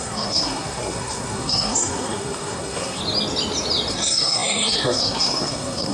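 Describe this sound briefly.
Garden birdsong: many small birds chirping and trilling high.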